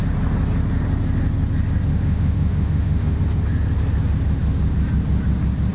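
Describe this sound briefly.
Steady low machinery hum aboard a container ship under way: a continuous deep rumble with several steady low tones.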